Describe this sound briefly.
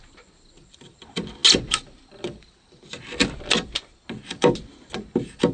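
Wood being chopped and knocked by hand.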